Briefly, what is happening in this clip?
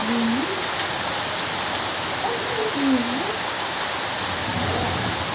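Steady heavy rain falling on foliage and ground.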